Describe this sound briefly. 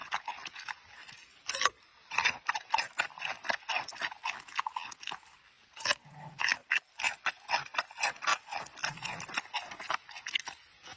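Giant panda biting and chewing raw carrot: a quick run of loud, irregular crunches.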